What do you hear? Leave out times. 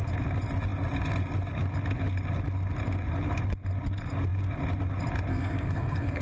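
Steady low rumble of wind and road vibration picked up by a seat-post-mounted GoPro Hero 2 on a moving bicycle.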